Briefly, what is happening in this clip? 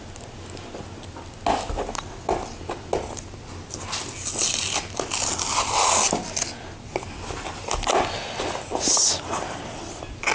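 Cardboard packaging being torn open by hand and cut with scissors: short ripping and crinkling sounds with sharp snips and clicks at irregular intervals.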